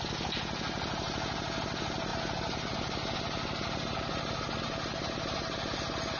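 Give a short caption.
Engine-driven circular saw bench ripping a mahogany log lengthwise into boards, the engine running with a rapid, even pulse under the blade's cutting noise.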